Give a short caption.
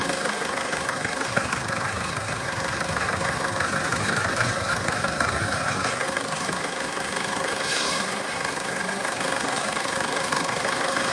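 Mazda 5's 2.0-litre RF four-cylinder common-rail turbodiesel idling steadily.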